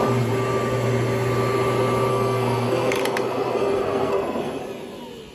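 Kirby Heritage upright vacuum running steadily, then switched off about four seconds in, its motor winding down with a falling whine as the sound fades. A couple of sharp clicks just past the middle.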